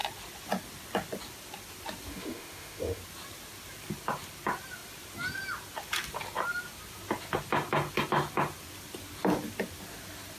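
Light clicks and taps of a teaspoon against a baking soda tub and the bottle neck at the top of a papier-mâché volcano as baking soda is spooned in, with a quick run of about six taps two-thirds of the way through and a sharper knock near the end.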